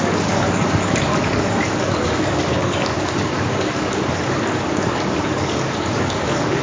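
Steady running water, an even trickling hiss with faint light ticks above it.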